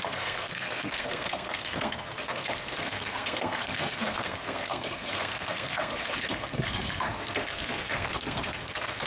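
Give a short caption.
Rain and hail coming down, a steady hiss dotted with many sharp clicks of stones and drops striking.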